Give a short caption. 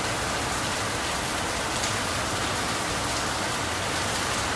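Steady heavy rain pouring onto leafy trees, with water streaming off a roof edge.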